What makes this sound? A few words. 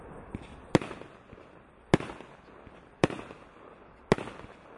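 firework cake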